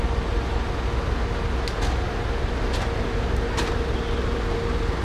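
Vehicle engine running steadily at idle, a loud low drone with a steady hum. A few light, sharp clicks come around one and a half, two and a half and three and a half seconds in.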